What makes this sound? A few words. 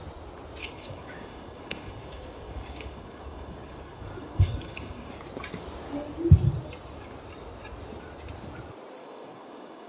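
bird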